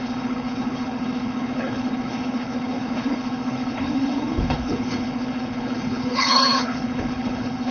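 A goat bleats once, a short wavering call about six and a half seconds in, over a steady low hum.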